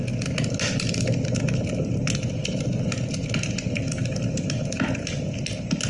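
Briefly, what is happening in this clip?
Fire crackling: irregular pops and snaps over a soft, steady hiss.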